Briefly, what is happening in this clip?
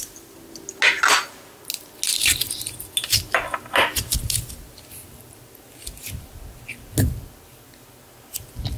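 Hands squeezing and kneading clear slime.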